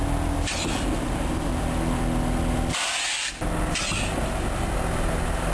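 Honda Civic's engine running steadily while its air suspension hisses in bursts as the bags are aired up or let down: a short hiss about half a second in, a longer, louder one about three seconds in, and another short one just after.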